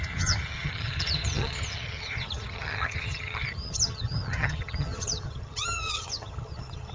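Northern lapwings calling in flight as they circle overhead: repeated short, slurred cries overlapping one another, the alarm calls of disturbed birds. A louder, lower cry comes about five and a half seconds in, over a low rumble.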